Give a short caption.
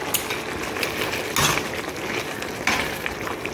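Meatball and potato stew simmering and bubbling in a wok, with a faint steady hum underneath.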